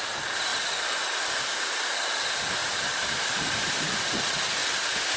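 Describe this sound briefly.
Steady outdoor background hiss with a faint high pulsing buzz that comes and goes, and a few soft handling noises as a tent guyline is pulled taut at a stake.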